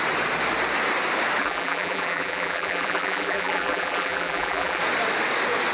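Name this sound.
rapids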